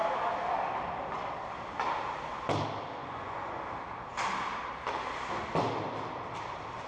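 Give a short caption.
Ice hockey play: skates scraping over the ice and a steady rink din, with about half a dozen sharp knocks and thuds of sticks, puck and boards spread through it.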